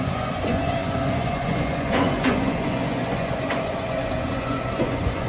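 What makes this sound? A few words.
garbage truck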